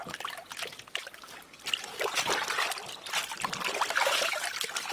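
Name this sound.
water splashing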